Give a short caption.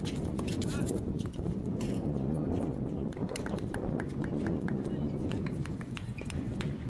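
Wind buffeting the microphone, with a run of sharp clicks and knocks from tennis play on a hard court.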